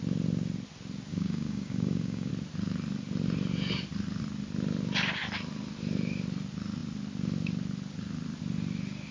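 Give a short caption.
A cat purring faintly and steadily.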